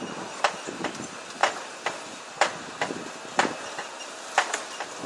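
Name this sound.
strand pusher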